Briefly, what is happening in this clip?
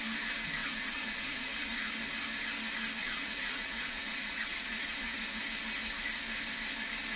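Battery drill running steadily, spinning a power-tool motor armature while a hand file scrapes its copper commutator, a steady motor whine with a rasping scrape; the file is cleaning corrosion and carbon-brush tracks off the commutator.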